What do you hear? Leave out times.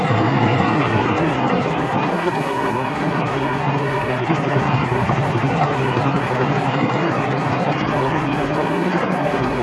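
Semi truck's diesel engine and tyres running at highway speed, heard as a steady drone inside the cab.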